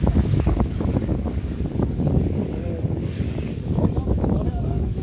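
Wind buffeting the camera's microphone, a steady gusty low rumble, with faint voices behind it.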